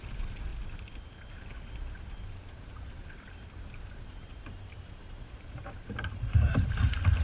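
Wind buffeting the microphone and water lapping against a kayak hull, a steady low rumble. Near the end come a cluster of louder knocks and rattles as the stringer of fish is handled aboard the kayak.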